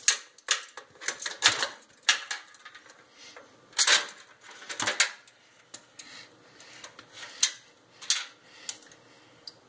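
Steel tape measure being handled and set against the microwave's interior: a run of irregular sharp clicks and taps, some louder than others.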